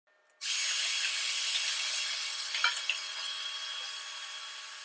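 Wet/dry shop vacuum running, a steady hiss with a thin whine as it sucks up sawdust from the shop floor. It starts suddenly about half a second in, and there are a couple of sharp clicks near the middle.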